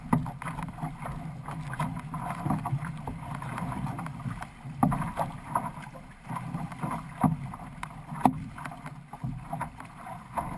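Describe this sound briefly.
Water rushing and splashing against an outrigger canoe's hull and outrigger float as the crew paddles, with irregular sharp splashes from paddle strokes and spray.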